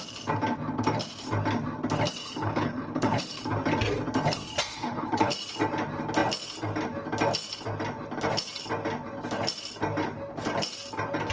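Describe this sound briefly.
1898 Deutz petroleum stationary engine running.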